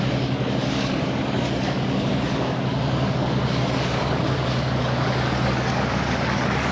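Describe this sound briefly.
A motor yacht's engine running steadily while underway, with water rushing along the hull and wind buffeting the microphone.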